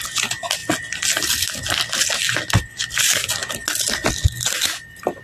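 Plastic wrapper of a Panini NBA Hoops card pack and its paper packaging crinkling and rustling as they are handled, with irregular crackles throughout.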